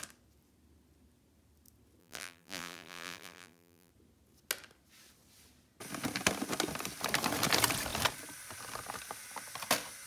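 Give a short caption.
Crinkling and rustling of plastic packaging and dry cereal being handled, in irregular bursts.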